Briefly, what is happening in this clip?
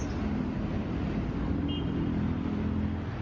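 Road traffic passing on a multi-lane city road: cars, vans and jeepneys driving by, a steady loud rumble of engines and tyres.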